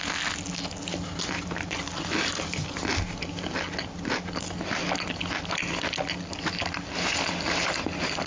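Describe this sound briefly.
Biting into and chewing a Burger King Crunchy Pepper Chicken burger, its breaded fried chicken patty giving many irregular crisp crunches throughout.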